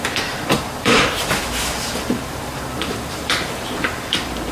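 Snap fasteners on a fabric engine-compartment cover being pressed into place: one sharp snap about a second in, then a few lighter clicks.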